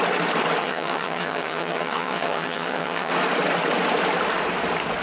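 Steady rush of running water from a stream, easing off slightly near the end.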